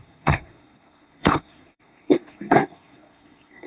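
Five faint, sharp clicks at irregular intervals, two close together near the start and the rest spread over the next two and a half seconds.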